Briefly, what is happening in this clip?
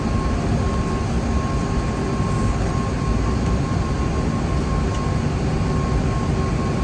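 Steady cabin noise inside a British Airways Airbus A380-841 with its Rolls-Royce Trent 900 engines running: a constant low rumble with a thin whine held at one pitch.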